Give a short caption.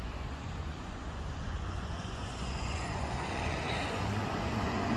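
Alstom Citadis X05 tram running on the track.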